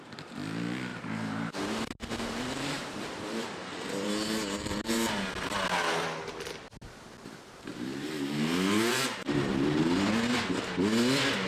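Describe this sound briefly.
KTM 250 TPI two-stroke enduro motorcycle being ridden, its engine revving up and falling back again and again as the throttle is worked.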